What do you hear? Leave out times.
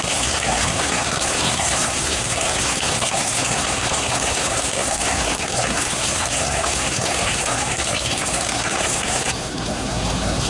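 Garden fountain water splashing and trickling steadily into its stone basin.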